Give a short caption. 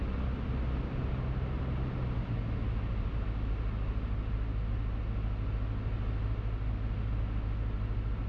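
Cessna 152's Lycoming O-235 four-cylinder engine and propeller running steadily in flight, heard inside the cockpit as a constant drone with hiss.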